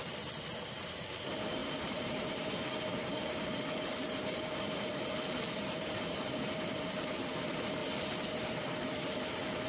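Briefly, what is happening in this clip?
A CO2 laser cutting machine running while cutting gold mirror acrylic: a steady mechanical rush with a constant hum under it. The noise changes character abruptly a few times.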